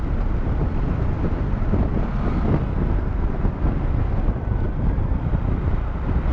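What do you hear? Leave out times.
Steady wind rumble on the microphone while riding a Dominar 400 motorcycle, with engine and road noise underneath.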